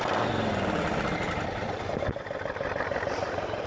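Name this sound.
motorcycle engine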